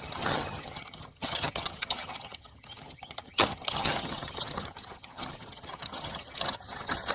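Large plastic bag of potting mix crinkling and rustling as gloved hands work it open, with irregular sharp crackles and a few louder ones.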